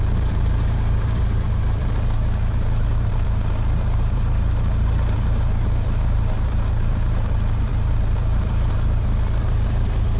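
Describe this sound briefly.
Single-engine light aircraft's piston engine and propeller idling steadily, heard from inside the cockpit.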